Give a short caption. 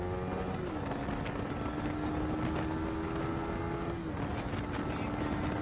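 Yamaha MT15's 155 cc single-cylinder engine accelerating hard at full throttle with rider and pillion aboard, its pitch climbing through each gear and dropping back at four upshifts, each climb taking longer than the last. Wind rushes over the microphone throughout.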